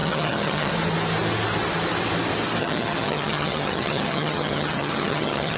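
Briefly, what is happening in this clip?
Torrential downpour on a street: a loud, dense, unbroken hiss of heavy rain.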